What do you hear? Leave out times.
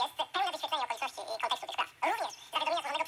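A person talking almost without pause, the voice thin and narrow as if heard over a telephone line.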